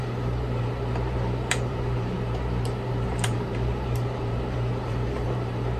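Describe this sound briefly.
Scattered light plastic clicks from the red foot pedal of a Eureka upright vacuum being worked by hand, over a steady low hum; the vacuum motor is not running.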